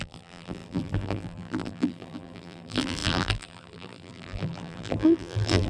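A blue catfish splashing at the side of a boat as it is grabbed with a lip gripper and hauled aboard, the loudest splash about three seconds in. Knocks and clicks of handling against the boat run throughout, with a sharp thump about five seconds in.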